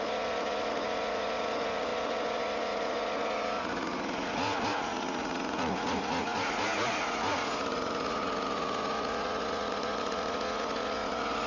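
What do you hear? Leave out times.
Freshly rebuilt Echo CS-2511T top-handle chainsaw's small two-stroke engine idling steadily.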